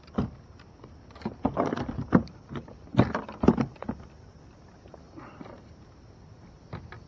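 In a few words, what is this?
kayak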